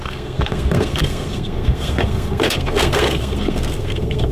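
Rummaging in a car's glove compartment: scattered clicks, clinks and rattles of small items being shifted about, over the car's low, steady running rumble.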